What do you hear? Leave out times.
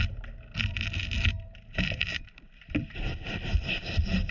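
Scraping and scrubbing of marine growth off a boat's propeller and running gear, heard underwater.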